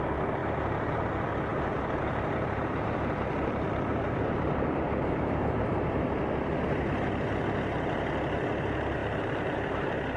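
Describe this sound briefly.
Diesel engine of a long-hood semi tractor running as it slowly pulls a livestock trailer past.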